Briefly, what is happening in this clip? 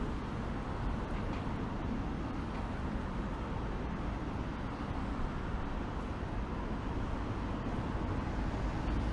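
Steady outdoor city ambience.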